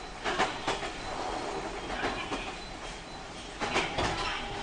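Running sound of a JR Kyushu 817 series 1000-subseries electric train: the wheels clack over rail joints in pairs about every second and a half, over a steady rumble and a faint steady hum.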